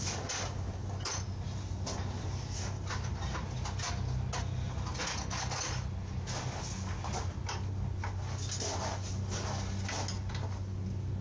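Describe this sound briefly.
Scattered metal clicks and clanks of hand tools and parts on a 1989 Yamaha YZ80 dirt bike being taken apart.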